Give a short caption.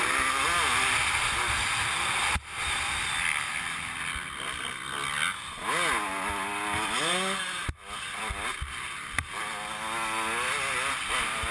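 Dirt bike engine revving hard and falling back over and over as the throttle is opened and closed, heard through a helmet camera over steady wind and track noise.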